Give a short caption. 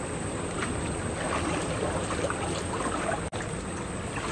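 Shallow stream water moving and splashing around legs wading through it.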